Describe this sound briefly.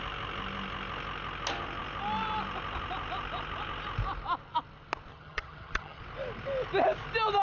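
Pickup truck engine running steadily with a fast, even chatter.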